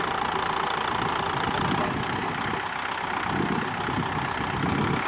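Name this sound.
tractor engine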